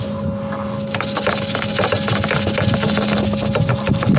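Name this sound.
wire brush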